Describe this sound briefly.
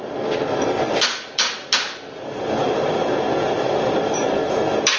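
Hand hammer striking a red-hot forged steel bearded hatchet head clamped in a vise, straightening it so the bit lines up with the eye. There are about seven blows in two groups, over a steady rushing noise.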